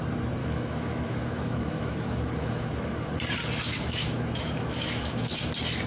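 A steady low hum, then from about halfway a run of short, light clinks and rattles from a glass gin bottle being handled.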